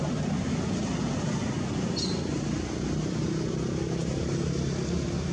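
Steady low rumble of distant motor traffic, with a faint engine hum in the second half and one brief high chirp about two seconds in.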